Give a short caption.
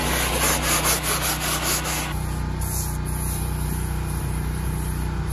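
Aerosol can of foaming upholstery cleaner spraying onto a cloth seat.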